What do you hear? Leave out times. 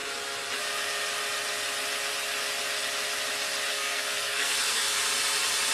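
Cordless drill running continuously with a steady motor whine as a small pilot bit drills through a circuit board.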